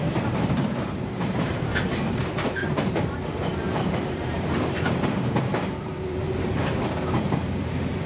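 Running sound inside a JNR Series 117 electric train's motor car: a steady low rumble with wheels clicking and clattering over rail joints and points, and a faint steady hum in the second half.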